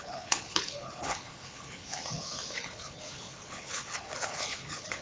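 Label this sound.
fabric handling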